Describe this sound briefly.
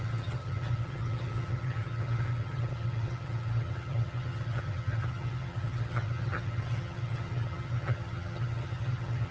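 Steady low kitchen hum, with a few light knife clicks on a plastic cutting board as a tomato is diced.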